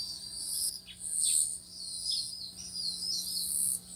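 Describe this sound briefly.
Small birds chirping in quick repeated phrases over a pulsing high insect buzz.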